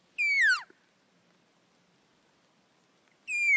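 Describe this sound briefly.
Three cow-elk mews.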